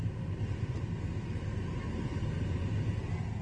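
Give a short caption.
Strong airflow from a Tata Vista's AC blower vent blowing straight onto the microphone: a loud, steady, rumbling wind noise. The blower is on third speed with recirculation, and the air throw is stronger now that a new AC cabin filter has been fitted.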